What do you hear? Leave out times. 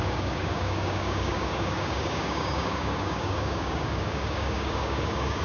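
Chizu Express HOT7000-series diesel railcar train running along a station platform: steady diesel engine drone with wheel and rail noise, the engine pitch shifting a little as it goes.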